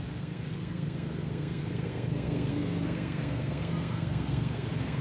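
A steady low rumble with an even hiss over it, growing slightly louder, with a few faint high chirps near the end.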